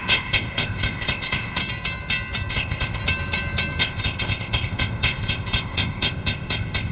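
Railroad grade-crossing warning bells ringing in rapid, evenly spaced strikes: the crossing is activated and its gates are lowering for an approaching train.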